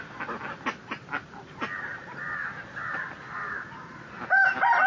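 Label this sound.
rooster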